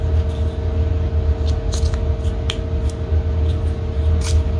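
Small fixed-blade knife and its hard plastic sheath handled in the hands: light scraping with a few sharp plastic clicks, about two seconds in and near the end.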